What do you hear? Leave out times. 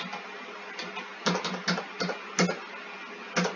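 Typing on a computer keyboard: irregular keystrokes, single and in quick runs, while code is being entered. A faint steady hum lies underneath.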